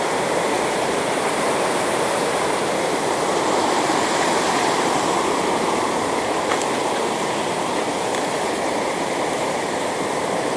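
Fast-flowing stream running high, rushing loudly and steadily over rocks and rapids.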